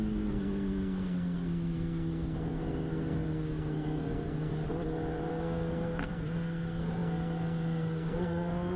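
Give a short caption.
Honda CBR600RR's inline-four engine running at steady mid revs while riding, its pitch easing up and down a few times, over a steady rush of wind noise.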